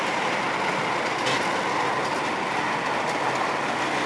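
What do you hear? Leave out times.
Miniature ride-on park train running along its track, heard from one of its cars: a steady rolling rumble and clatter of the wheels on the rails, with a couple of sharper clicks.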